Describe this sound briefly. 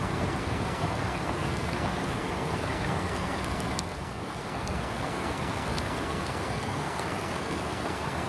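Steady heavy rain falling in an even hiss.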